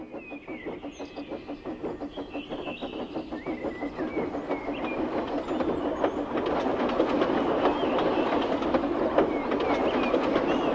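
Small steam tank engine puffing steadily with a train of wagons clattering behind it, its fast, even beat getting louder as it approaches. Birds chirp throughout.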